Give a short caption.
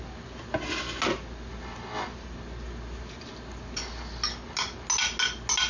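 Kitchen clatter.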